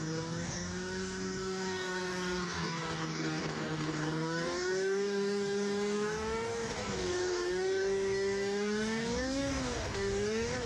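The 100 hp swapped-in engine of a John Deere Gator UTV running through a short mocked-up exhaust while the vehicle is driven. The engine note rises and falls several times as the throttle changes, with two quick dips and pick-ups near the end.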